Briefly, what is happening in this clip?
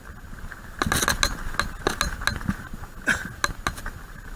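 Mountain bike clattering over a rocky gravel trail.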